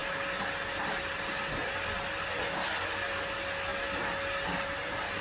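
A steady mechanical hum and hiss, with a few soft knocks and scrapes of a silicone spatula as frosting is scooped from a glass measuring jug and spread on a cake.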